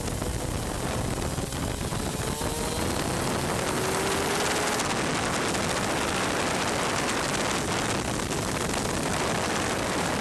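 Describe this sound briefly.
Onboard sound of a superkart's two-stroke engine at racing speed on a wet track, largely buried under a loud rush of wind and water spray on the microphone.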